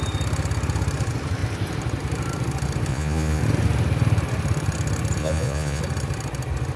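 A motorbike engine running steadily at low speed, heard as an even low rumble with a faint background hubbub over it.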